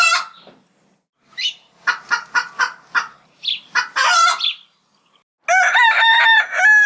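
Domestic fowl calling: a quick run of short clucking calls, then one long, stepped crow lasting about a second and a half near the end.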